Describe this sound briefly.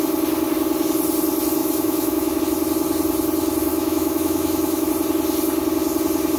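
Air compressor running steadily with an even motor hum.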